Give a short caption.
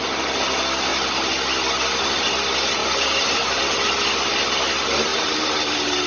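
Small single-cylinder two-stroke motorized-bicycle kit engine running.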